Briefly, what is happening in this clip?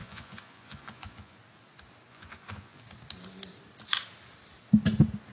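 Typing on a computer keyboard: irregular, separate keystrokes.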